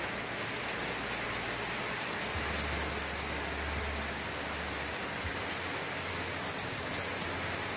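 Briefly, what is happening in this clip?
Heavy rain pouring steadily, hissing on a wet road and vegetation.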